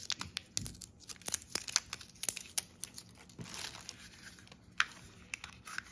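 Tape and plastic wrapping crinkling and tearing as batteries taped to a remote control are pulled free, with scattered sharp clicks of plastic being handled.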